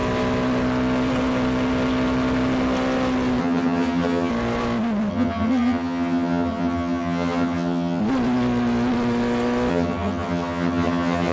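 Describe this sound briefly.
Formula Two single-seater's turbocharged four-cylinder engine at high, fairly steady revs, heard on board over wind rush.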